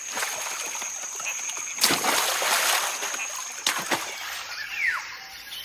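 Water splashing as macaques leap across a river, with sharp knocks and a louder, longer splash about one and a half seconds in. It then gives way to quieter forest ambience with a short falling call.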